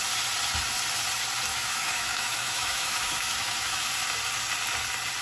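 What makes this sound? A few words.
frying pan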